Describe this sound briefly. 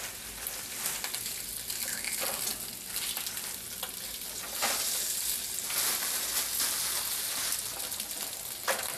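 Bacon frying in a pan: a steady sizzle with sharp crackles of spitting fat.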